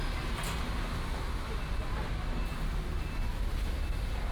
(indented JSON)
{
  "title": "Gongzheng Rd., Luodong Township - Restaurant and traffic sound",
  "date": "2017-12-09 09:51:00",
  "description": "Restaurant and traffic sound, Rainy day, Binaural recordings, Sony PCM D100+ Soundman OKM II",
  "latitude": "24.68",
  "longitude": "121.77",
  "altitude": "16",
  "timezone": "Asia/Taipei"
}